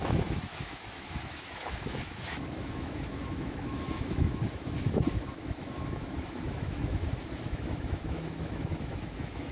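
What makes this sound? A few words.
wind noise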